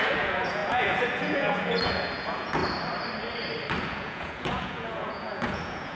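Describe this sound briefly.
A basketball bouncing on a hardwood court during play, in repeated sharp thuds at an uneven pace.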